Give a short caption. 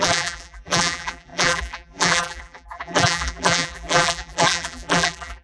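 Glass murrine cane being chopped into slices by a flywheel-driven cane-cutting machine.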